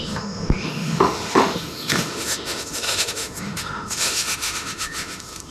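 Trowel scraping lime mortar against rough stonework: a few light knocks, then a run of quick scraping strokes.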